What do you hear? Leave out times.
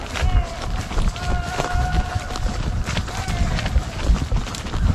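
Hoofbeats of a ridden horse heard from the saddle, a run of irregular low thumps.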